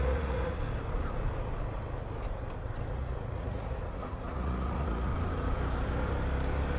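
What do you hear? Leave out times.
Motorcycle riding in road traffic, its engine and road noise running steadily.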